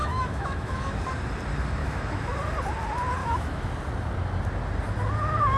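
Backyard hens calling softly while they forage: short, wavering calls come in three runs, near the start, in the middle and near the end, over a steady low hum.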